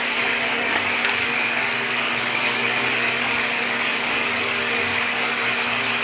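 Steady hiss with a low hum underneath, like a running fan or room noise, with a couple of faint clicks about a second in.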